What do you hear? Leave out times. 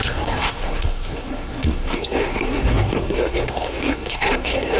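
Close-up chewing of powdery frost ice: irregular crisp crunches and crackles with softer wet chewing between them.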